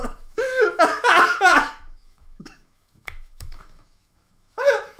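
Two men laughing hard: loud bursts of laughter for about two seconds, dying down to a few quiet gasps, then breaking out again near the end.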